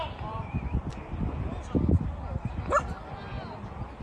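Short shouts and calls across a rugby pitch, with a sharp rising yelp about three seconds in and a few dull low thumps on the microphone.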